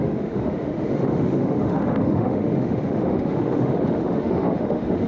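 Motorcycle riding along a gravel track: a steady rush of wind buffeting the microphone mixed with the bike's running and tyre noise on the loose stones.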